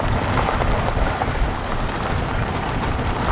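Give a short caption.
Wind buffeting the microphone of a moving open safari jeep, a steady rushing noise with low rumble, over the jeep's running engine and tyres on the dirt track.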